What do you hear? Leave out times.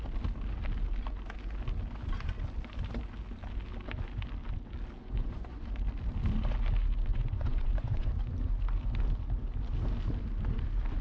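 Mountain bike being ridden along a forest dirt trail. Wind buffets the camera's microphone with a heavy low rumble, while the tyres run over the ground and the bike rattles with many short clicks and knocks.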